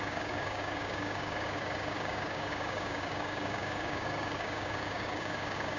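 A steady mechanical hum, like an engine or machine idling, with a faint constant high whine over it and no change in level.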